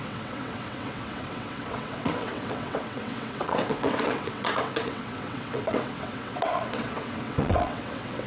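Dishes clinking and knocking as they are handled at an open dishwasher: a run of irregular clicks and clatters over a steady background hum, with one sharp click and a heavier thump near the end.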